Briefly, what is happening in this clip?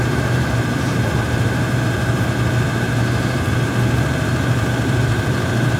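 Room tone: a steady low hum with an even hiss.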